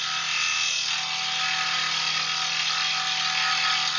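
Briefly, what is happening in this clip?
Scroll saw cutting through a wooden board, a steady rasping buzz of the reciprocating blade.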